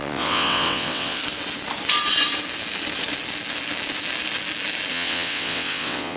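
Robotic arc welding on steel scaffolding planks: the crackling hiss of the arcs starts about half a second in and cuts off near the end, over a steady hum of factory machinery.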